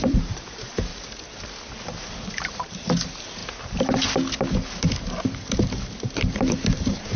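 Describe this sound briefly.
Irregular splashing and sloshing of water at the side of an inflatable fishing boat, in uneven surges, with scattered knocks and rustles of fishing gear being handled.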